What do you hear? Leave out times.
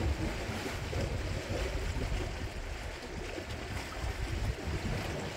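Sea waves washing and breaking against the rocks below, a steady rushing noise, with wind gusting on the microphone as an uneven low rumble.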